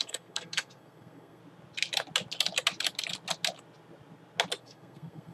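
Typing on a computer keyboard: two quick runs of keystrokes, then a single louder click about four seconds in.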